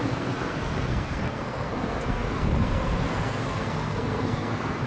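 Car driving at a steady speed: even road and engine noise heard from inside the cabin.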